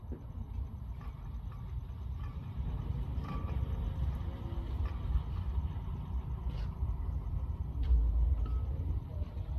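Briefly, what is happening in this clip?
Low diesel rumble of a train approaching slowly along the track during shunting, growing gradually louder, with a few faint clicks.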